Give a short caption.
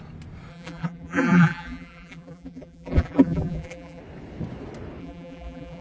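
A car door being handled as someone gets out of a car.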